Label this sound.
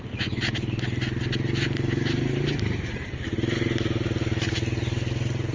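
vehicle engine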